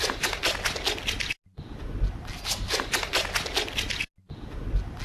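Running shoes striking asphalt in quick footfalls, about five a second, as a sprinter drives out of a standing start, over a low outdoor rumble. The same short run plays over again twice, each time after a brief cut to silence.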